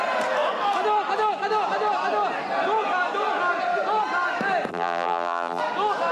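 Several people talking over one another: crowd chatter.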